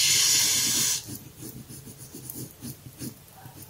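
A long breath out close to the microphone for about the first second, like a sigh; then faint, irregular scratching of a pencil colouring on paper.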